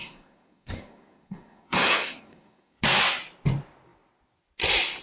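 A series of short, sharp knocks and slaps on a plastic cutting board as a boning knife and cut beef steaks are handled and set down. The loudest come about one and a half, two and a half and four and a half seconds in.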